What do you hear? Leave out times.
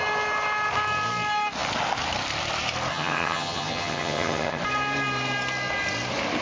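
Ford Aerostar minivan driven hard on dirt, its engine revving up and down while a car horn sounds.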